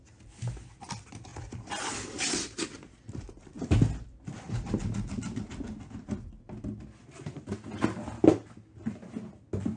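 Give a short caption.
Packing tape on a cardboard shipping case being slit with a blade and torn away, with cardboard scraping and rustling. Irregular knocks and thumps as the shrink-wrapped boxes inside are handled and set down on a table.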